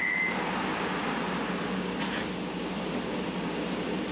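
Inside a Siemens P2000 light-rail car: a steady high door-closing warning tone stops about half a second in. The car's steady cabin rumble runs on after it.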